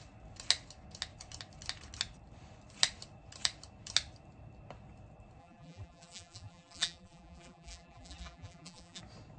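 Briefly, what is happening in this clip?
Kitchen scissors snipping through thin slices of raw pork belly. The sharp snips come irregularly, one after another, some much louder than the rest.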